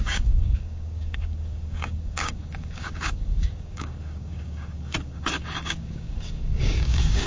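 A knife tip stabbing and scraping at the foil seal in the neck of a plastic antifreeze jug: a run of short, sharp scratchy clicks, with a longer scraping stretch near the end.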